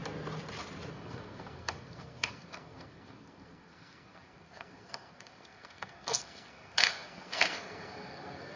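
Small sharp clicks and taps of a screwdriver and tweezers working loosened screws out of a laptop's bottom cover, a handful of separate clicks with the loudest two close together about six and a half to seven and a half seconds in. The screws are loose but stick in their holes instead of lifting out.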